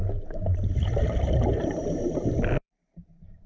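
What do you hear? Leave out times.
A scuba diver breathing through a regulator underwater: exhaled bubbles rumble and gurgle, and two hissing breaths are drawn through the regulator.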